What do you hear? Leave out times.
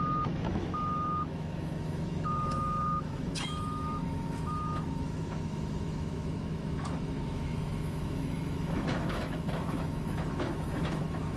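CAT 336E excavator's diesel engine running steadily.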